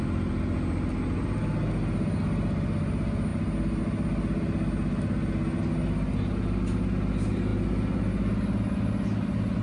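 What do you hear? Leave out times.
Ferry engine running steadily, heard from inside the passenger cabin.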